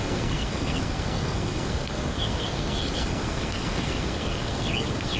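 Small birds giving many short, high chirps, quick down-and-up notes one after another through most of the stretch, over a steady low outdoor background noise.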